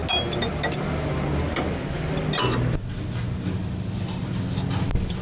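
Metal tools and parts clinking and knocking during differential work on a truck: scattered light clicks, with a sharp knock about five seconds in, over a low steady hum.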